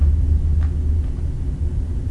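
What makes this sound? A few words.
rumble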